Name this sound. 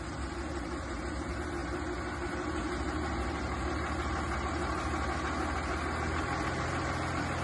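tractor engine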